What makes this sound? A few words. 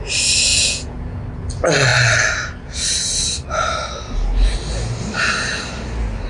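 breathing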